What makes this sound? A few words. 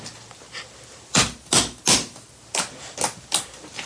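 slime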